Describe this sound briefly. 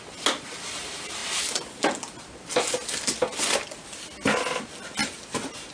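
Handling noise: a plastic bag holding a sewing machine's foot pedal and cord rustles and crinkles, with scattered sharp clicks and knocks as the bundle is pulled free of the machine and moved about.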